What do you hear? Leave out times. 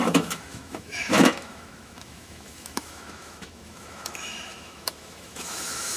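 Knocks, clicks and scrapes of a furnace blower's metal wheel and motor being handled and worked apart by hand.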